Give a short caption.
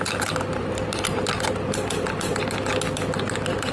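Metal spoon clinking and scraping against a small glass bowl while stirring a floury egg-white paste.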